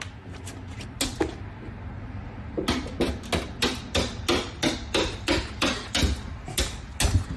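German Shepherd puppy pawing at a sliding glass door: sharp taps and knocks on the glass, a few spaced ones at first, then a quick run of about three a second from about two and a half seconds in.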